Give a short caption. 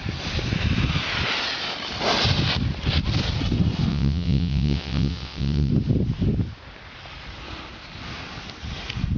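Wind buffeting the microphone of a camera carried by a moving skier, with the hiss of skis sliding and scraping over snow.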